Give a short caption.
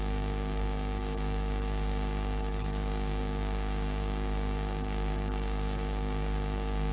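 A loud, steady hum with several fixed pitches layered together, unchanging throughout, like a machine or electrical drone running continuously.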